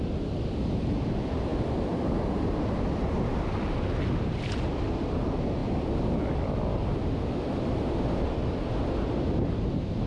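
Ocean surf washing and foaming around the wader's legs in the shallows, with steady wind buffeting the microphone.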